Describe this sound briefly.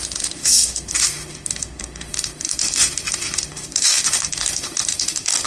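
Foil Pokémon card booster pack crinkling and tearing as it is ripped open by hand: a run of sharp crackles.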